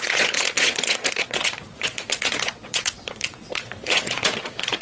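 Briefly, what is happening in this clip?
Crinkling of a foil-plastic blind-bag toy packet as two pairs of hands grip and squeeze it.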